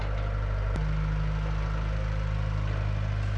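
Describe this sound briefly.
Kobelco Yutani hydraulic excavator's diesel engine running steadily under load.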